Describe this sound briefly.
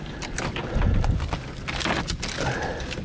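Rustling and crunching of dry fallen leaves and twigs as someone moves through a creek-bank thicket, with a handful of sharp snaps and cracks.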